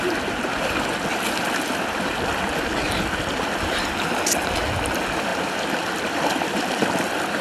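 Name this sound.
river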